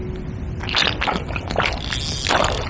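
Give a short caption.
Fixed-spool baitrunner reel being wound in three short bursts of whirring.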